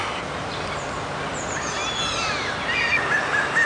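Birds singing faintly against a quiet outdoor background, with a few falling whistled notes about halfway through and a run of short chirps near the end.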